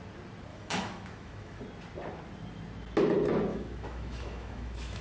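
A drinking glass set down on the table with a sudden, loud knock about three seconds in, ringing briefly. A sharper, lighter click comes about a second in.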